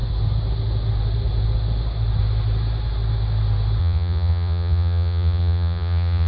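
Farm tractor's diesel engine running steadily under load, heard as a low, even drone at a distance.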